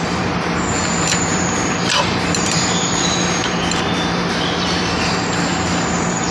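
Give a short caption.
Steady low background hum with birds chirping high above it, and a few sharp knocks.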